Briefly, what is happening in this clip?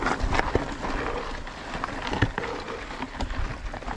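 Cannondale Scalpel Carbon 2 mountain bike ridden along a dirt singletrack: tyres crunching over the ground, with frequent short knocks and rattles from the bike, and a low rumble of wind on the helmet camera's microphone.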